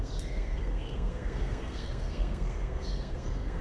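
Onion-and-spice gravy frying in oil in a pan with a low, steady sizzle, the oil separating at the surface as the masala nears done. Small birds chirp several times in the background.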